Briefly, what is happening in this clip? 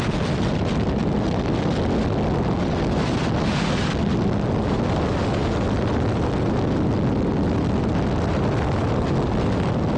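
Loud wind noise on the microphone at riding speed, with the 2019 Suzuki GSX-R750's inline-four engine running underneath.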